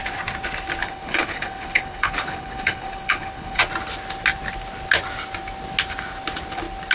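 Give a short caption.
Irregular light clicks and snaps of rubber loom bands slipping off the clear plastic pegs of a Rainbow Loom as the woven piece is pulled free, with a faint steady tone underneath.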